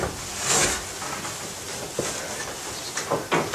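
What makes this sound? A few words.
windscreen fitting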